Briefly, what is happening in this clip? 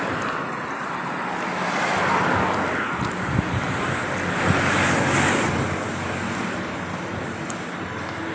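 Road traffic: motor vehicles running and passing, the engine hum and road noise swelling and fading several times.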